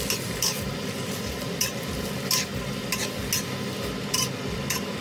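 Leafy greens sizzling in a hot wok as they are stir-fried, with a spatula clicking and scraping against the pan about once or twice a second.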